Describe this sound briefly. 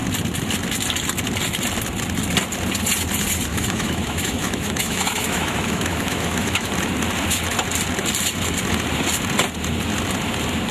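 Rain and tornado-borne debris pelting a moving vehicle's roof and windows: a dense spatter of small hits over a loud, steady roar of wind and vehicle noise.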